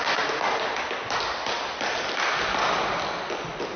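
A few people clapping by hand, the claps uneven and thinning out as they fade over the four seconds.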